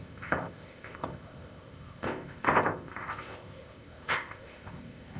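Pool balls clacking against each other and the triangle rack as they are gathered and pushed tight for the break: a scattered series of sharp clicks, with a quick flurry about two and a half seconds in.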